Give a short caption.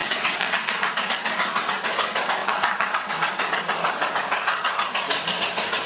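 Darjeeling Himalayan Railway 0-4-0 saddle-tank steam locomotive working steadily, its exhaust beats and steam hiss running on without a break.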